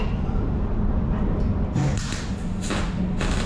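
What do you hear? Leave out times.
Welder tacking steel on a classic Mini's front wing.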